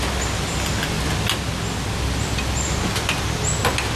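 A few sharp clicks from hand tools on a semi truck air-line glad hand fitting, the loudest about one and a half seconds in, over a low steady hum. A bird chirps faintly and briefly several times.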